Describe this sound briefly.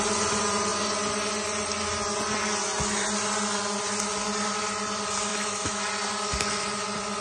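Small DJI Mini quadcopter's propellers whining steadily as it lifts off and hovers close by, a buzz made of several steady tones.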